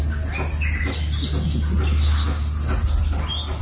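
Birds chirping with short, high calls, several in quick succession in the second half, over a steady low rumble.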